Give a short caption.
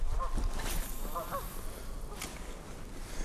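Wind buffeting the microphone in a deep rumble.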